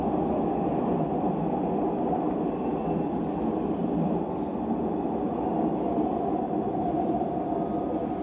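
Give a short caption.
Lisbon Metro train running in the tunnel.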